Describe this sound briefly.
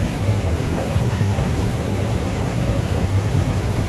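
Steady rushing of a small Himalayan river's flowing water.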